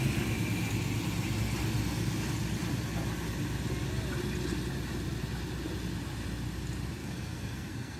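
Heavy diesel engines of a CAT hydraulic excavator at work and a dump truck driving past, running steadily, the sound easing off gradually over the last few seconds.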